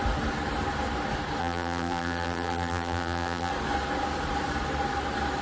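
Steady mechanical hum with a constant high tone running underneath, the sound of a motor or fan running, with no distinct events.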